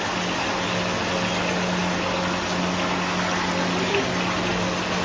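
Steady hiss and low hum around a large pot of bubbling siri paye gravy as a perforated ladle is worked through it, with faint liquid sounds from the broth.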